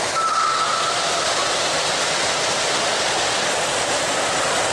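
Steady rush of splashing water from water jets: hot tub jets churning the water, then splash-pad fountain jets spraying up and falling on the wet deck.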